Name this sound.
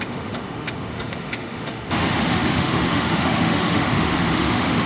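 traffic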